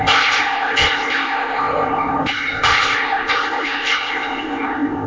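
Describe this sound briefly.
Several church bells swung full circle on their wooden headstocks in the Spanish volteo style, all ringing together.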